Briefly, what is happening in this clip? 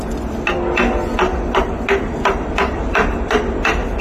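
Hammer blows driving a dry-ice-chilled cylinder sleeve into the bore of a Massey Ferguson tractor engine block.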